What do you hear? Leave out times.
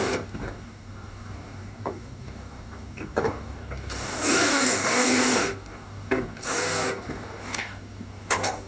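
Cordless screw gun driving screws into the cabinet's door hinges.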